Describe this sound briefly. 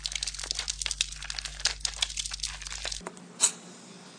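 Hands kneading a big blob of soft slime.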